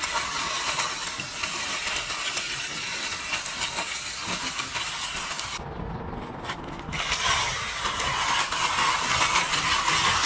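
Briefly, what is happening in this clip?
Long-handled metal concrete edger being drawn along the edge of a freshly poured concrete sidewalk, a continuous scraping hiss of the blade on the wet concrete.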